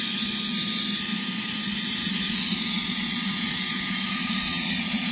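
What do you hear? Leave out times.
Saker 3-in-1 mini handheld vacuum cleaner running steadily, its nozzle worked over a perforated plastic dust filter.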